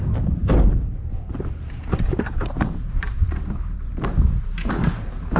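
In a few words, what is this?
car door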